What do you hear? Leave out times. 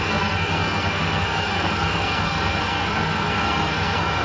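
Harrison metalworking lathe running steadily under power, its spindle and gearbox giving a constant hum with several held tones.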